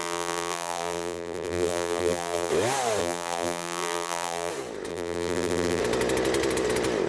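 Craftsman 40cc two-stroke chainsaw engine with its carburetor just adjusted, revved up and down in several quick throttle blips. It settles to a steady idle about four and a half seconds in and cuts off at the very end.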